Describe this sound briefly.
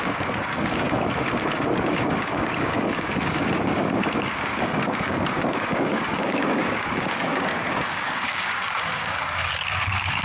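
Wind buffeting the microphone of a camera carried on a moving bicycle, with steady tyre rumble on pavement.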